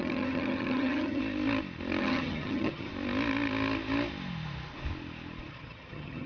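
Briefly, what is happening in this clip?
Yamaha sport quad's engine revving up and falling back again and again as the rider works the throttle round a dirt motocross track, with rattles and knocks as it goes over the bumps.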